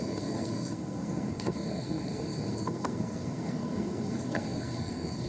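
Steady low rumble of distant road traffic. A thin high-pitched tone comes and goes three times, about a second each time, and a few brief sharp ticks sound.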